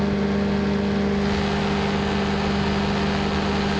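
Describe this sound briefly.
Light aircraft engine and propeller running steadily at cruise with an unchanging drone, under wind rush across the open airframe that swells and eases a few times.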